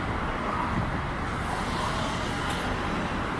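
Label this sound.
street traffic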